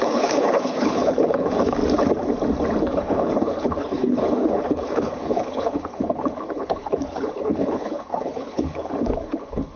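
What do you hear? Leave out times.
Sea water rushing and lapping steadily against a fishing kayak's hull, with some wind on the microphone.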